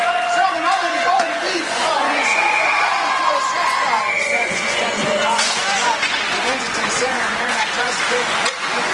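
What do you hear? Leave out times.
Several people talking at once in the stands of an ice rink, with a few sharp clacks of sticks and puck now and then.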